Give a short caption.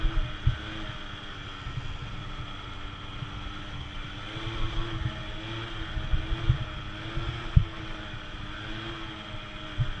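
Small 50–70cc dirt bike engine racing, its pitch rising and falling as it revs through the turns and straights, heard from on the bike with low thumps and buffeting mixed in.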